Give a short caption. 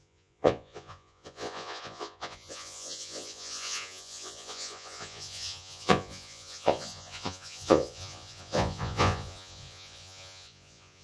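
Tap water running into a plastic bowl of wheat grain in a stainless steel sink, in two long stretches with a quieter gap between, broken by a few sharp knocks as the bowl is handled.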